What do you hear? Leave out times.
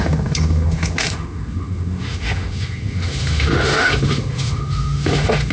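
A low steady hum with scattered sharp clicks and knocks.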